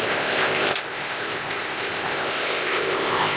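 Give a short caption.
Motorboat's engine running with a steady low hum under a constant rush of wind and water noise.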